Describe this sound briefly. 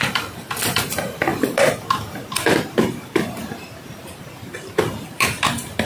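Handling noise from an LED downlight and its cable being worked by hand: irregular clicks and knocks of plastic parts.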